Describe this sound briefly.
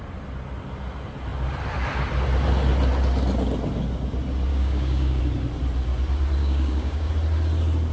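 Diesel multiple-unit passenger train approaching and passing close beneath.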